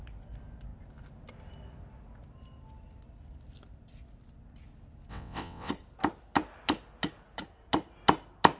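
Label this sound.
knife chopping wood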